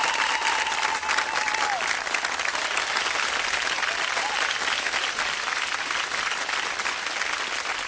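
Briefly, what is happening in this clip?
Wedding guests clapping and cheering.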